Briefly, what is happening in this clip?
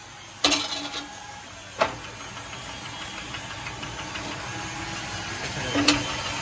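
Steel rim band clanking against a chain-driven rim forming machine.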